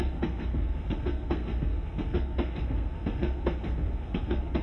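A train running on rails: a quick, steady clickety-clack of wheels over rail joints above a deep, continuous rumble.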